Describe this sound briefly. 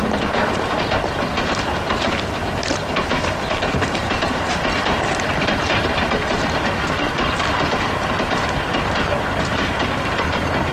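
Horse hooves clopping at a walk, with the cart wheels rolling behind.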